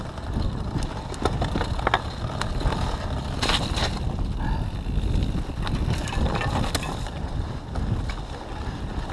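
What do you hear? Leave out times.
Mountain bike riding over a muddy woodland trail: tyres rolling on dirt and the bike rattling, with wind on the microphone.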